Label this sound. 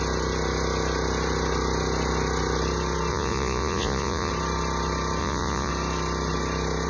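small engine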